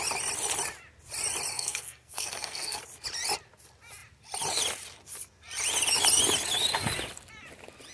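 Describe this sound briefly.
Axial SCX24 Jeep Gladiator micro RC crawler's small electric motor and geartrain whining in short throttle bursts as it crawls over gravel and rocks.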